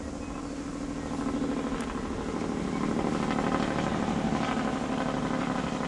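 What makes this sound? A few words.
engine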